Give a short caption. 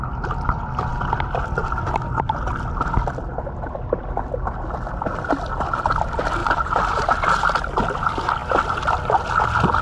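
Shallow water sloshing and lapping at the camera, with a dog splashing as it wades through it.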